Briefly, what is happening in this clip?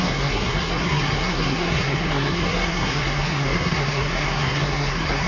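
Ursus 1224 tractor's diesel engine running steadily under way on the road, heard from inside the cab with a deep, even hum.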